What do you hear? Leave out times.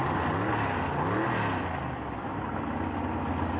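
Two Pro Gas drag racing cars' engines revving up and down at the starting line.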